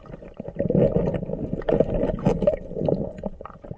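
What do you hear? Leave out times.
Muffled underwater sound recorded by an action camera: water rushing.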